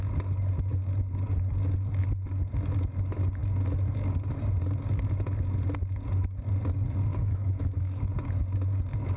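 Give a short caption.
Steady low rumble of wind and ride vibration picked up by a GoPro Hero 2 mounted on a bicycle's seat post, rolling along a concrete sidewalk.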